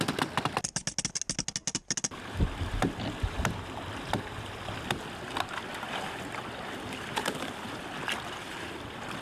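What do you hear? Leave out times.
Axe chopping through creek ice.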